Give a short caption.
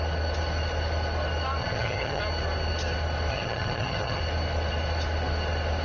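Diesel-electric freight locomotives idling while the train stands waiting, a steady low rumble with a constant thin whine above it.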